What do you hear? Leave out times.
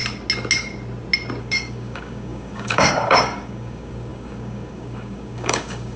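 A metal spoon clinks against a small ceramic bowl several times in quick succession.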